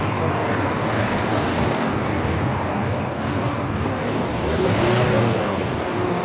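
Street traffic noise: cars driving along a city street, a steady rumble with one vehicle passing a little louder about five seconds in.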